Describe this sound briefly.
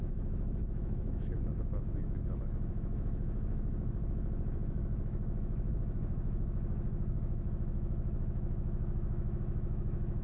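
Engine of a motorised wooden river boat running steadily under way.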